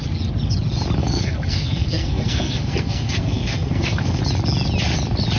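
Swallows chirping faintly and repeatedly over a low, steady rumble.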